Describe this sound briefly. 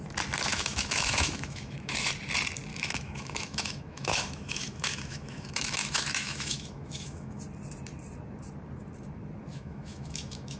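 Plastic-and-card packaging crinkling and rustling in irregular bursts as a gold rhinestone chain is pulled off its backing card, with scattered sharp clicks and taps from handling small tools.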